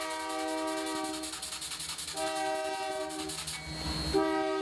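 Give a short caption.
Diesel freight locomotive's multi-chime air horn sounding a series of long and short blasts. Between the blasts, the passing freight cars rumble and clatter along the rails.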